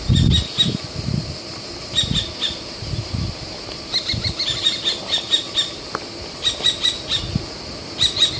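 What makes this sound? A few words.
kestrel chick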